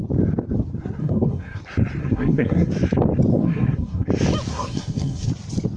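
Footsteps crunching in snow in an uneven walking rhythm, with rustle and handling noise from a hand-held phone. A few brief high squeaks come in about halfway through and again near the end.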